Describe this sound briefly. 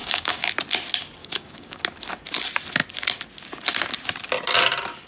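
Foil-lined plastic snack bag crinkling loudly in bursts as it is handled, cut across the top with scissors and pulled open, with quiet gaps between the bouts of rustling.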